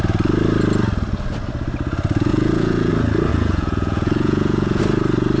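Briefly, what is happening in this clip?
Single-cylinder motorcycle engine pulling off-road. The throttle opens and closes, so the engine note rises and falls, with several brief dips.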